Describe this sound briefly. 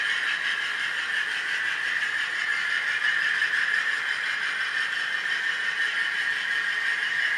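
An HO scale model freight train rolling past.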